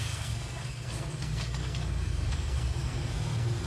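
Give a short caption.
Shoulder strap being clipped onto a portable speaker.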